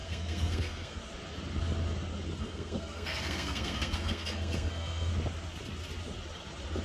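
Container wagons of a freight train rolling past on the track: a steady low rumble with wheel-on-rail clatter. A brighter hiss joins in about two and a half seconds in.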